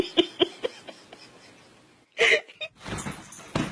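A cat chattering: a quick run of short chirps, about five a second, that fades out within the first second. A single louder call follows about two and a half seconds in, then loud rustling and scuffling from about three seconds.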